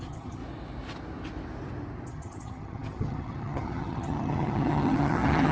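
A car approaching on the road, its engine and tyre noise growing steadily louder over the last two seconds.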